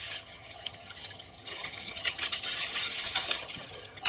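Sheet of paper being cut with scissors and handled: a dry crinkly rustle with small snips. Near the end comes a single sharp clack, the loudest sound.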